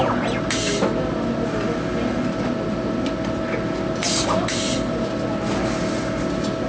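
Automated soldering machine running with a steady hum, interrupted by short hisses of air in two pairs, one pair just after the start and another about four and a half seconds in, as the head works from one wire-to-tab joint to the next.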